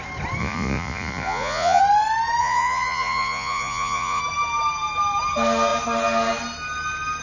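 Several fire engine sirens wailing together as the trucks pass, one winding up slowly from a low to a high pitch and holding there, with a loud horn blast about five and a half seconds in.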